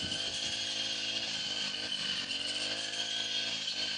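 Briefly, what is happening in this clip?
Petrol brush cutter running hard.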